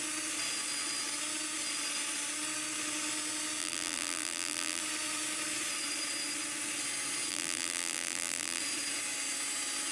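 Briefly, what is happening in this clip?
Cordless drill motor running steadily, driving a toolpost drill on a mini lathe as a short 5 mm drill bit bores a cross hole through a brass handle.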